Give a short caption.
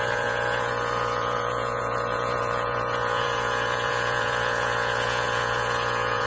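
Portable tyre inflator's small air compressor kicks on abruptly and runs steadily, pumping air into a car tyre that has a slow puncture.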